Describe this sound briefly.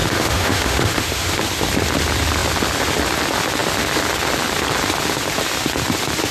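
Steady rain falling on trees and bamboo, with many close drops heard as separate strikes among the hiss.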